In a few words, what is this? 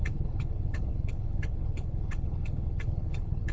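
car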